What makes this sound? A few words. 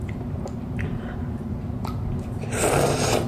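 noodle slurping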